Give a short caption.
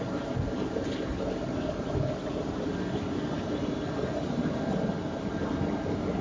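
CNC router production line for furniture panels running, with its dust extraction.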